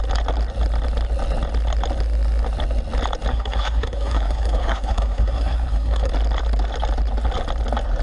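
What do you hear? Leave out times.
Mountain bike descending a dirt singletrack, heard from an action camera on the moving bike: a heavy steady rumble of wind buffeting the microphone and tyres on the trail, with frequent short clicks and rattles from the bike jolting over roots and stones.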